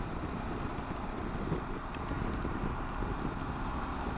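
Wind buffeting the microphone with road noise from a Harley-Davidson Pan America motorcycle riding at highway speed, a steady low rumble.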